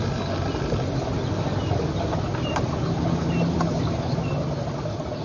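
Rice-paddy ambience: a steady high-pitched insect drone over a low steady hum, with a few faint short chirps.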